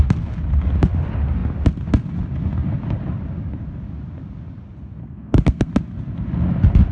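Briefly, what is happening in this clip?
Aerial firework shells launching and bursting: a continuous low rumble of booms with frequent sharp cracks.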